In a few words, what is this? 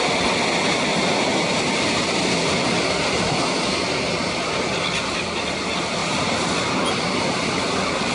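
surf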